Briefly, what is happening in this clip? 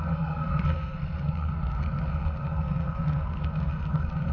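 Steady wind buffeting on a handlebar-mounted camera of a road bike riding at speed, a heavy low rumble with road and tyre noise underneath.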